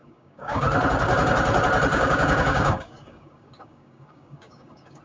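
Electric sewing machine running a short burst of rapid, even stitching for about two and a half seconds, starting about half a second in and stopping abruptly. It is straight-stitching red thread through a fabric strip onto a paper index card.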